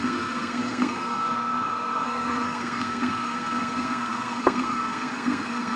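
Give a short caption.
KICHOT 800W stand mixer's motor running, beating a thick butter-and-egg cake batter.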